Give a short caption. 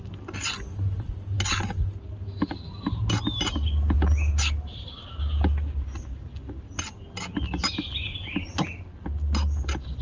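Small metal spatula clicking and scraping against a miniature wok while bean sprouts, egg and greens are stirred, in many short irregular clicks. Birds chirp briefly in the background several times.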